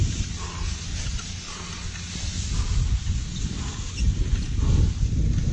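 Wind rumbling on the microphone over the hiss of a ski and bike tyre running over snow on a ski-bike, with faint puffs of heavy breathing about once a second.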